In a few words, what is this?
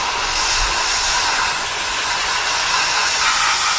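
airbrush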